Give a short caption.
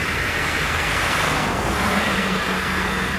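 Road traffic noise.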